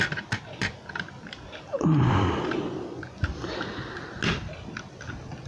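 Scattered small clicks and scrapes of a screwdriver working at tightly set screws that hold a model limousine to its packaging base, with a strained, falling groan of effort a little under a third of the way in.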